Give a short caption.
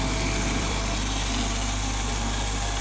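Electric model train running around its track: the steady whirr of the small motor and the wheels on the rails, with a faint steady whine.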